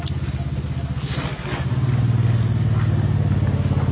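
A motor vehicle's engine running steadily with an even, rapid pulse, getting louder about one and a half seconds in as it comes closer.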